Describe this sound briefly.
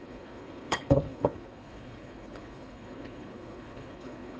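Gram-flour pakora batter being mixed by hand in a plastic bowl as water is poured in from a jug.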